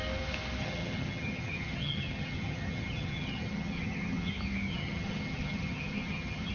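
A faint ringing tone dies away in the first second. After that there is only low background with scattered faint high chirps and a soft low hum that starts pulsing partway through.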